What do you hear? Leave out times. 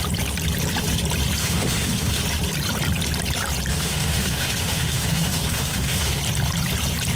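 Steady trickling, running water with fine crackles, unchanging throughout.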